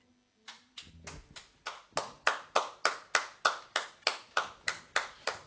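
The last electric-guitar note dies away, then slow, even hand clapping: about eighteen claps at roughly three a second, growing louder and then fading.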